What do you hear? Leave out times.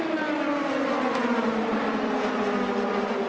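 IndyCar race cars' twin-turbocharged V6 engines running flat out as the field laps the oval.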